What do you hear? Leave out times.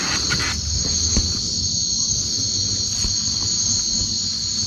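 Crickets chirring in a steady, continuous night chorus.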